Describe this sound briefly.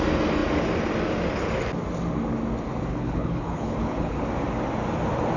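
City street traffic: buses and cars driving past, with steady engine hum and road noise.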